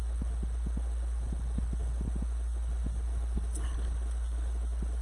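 Steady low hum of an electric fan running, with scattered soft knocks as a plastic tumbler is handled and sipped from.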